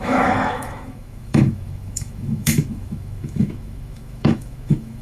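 A small metal ratchet head and its loose pins handled in the fingers: about six sharp, irregular clicks, after a brief hiss at the start.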